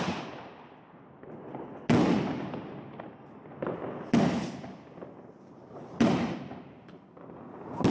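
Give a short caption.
New Year's Eve fireworks.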